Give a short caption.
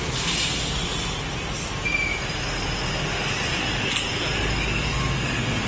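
Street traffic: a steady rumble of passing vehicle engines and tyres on the road.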